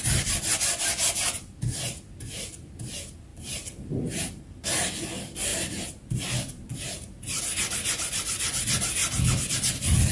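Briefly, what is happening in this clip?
Stiff bristle brush scrubbing thin oil paint onto oil paper.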